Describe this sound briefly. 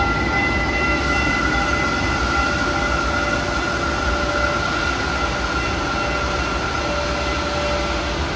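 TEX Rail Stadler FLIRT diesel multiple unit pulling into the station.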